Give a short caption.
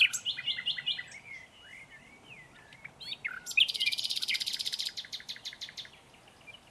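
Common nightingale singing.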